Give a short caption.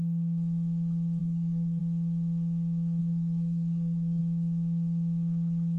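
A steady low sine-wave tone, held at one pitch, driving a cymatics setup whose vibrating liquid surface forms ripple patterns.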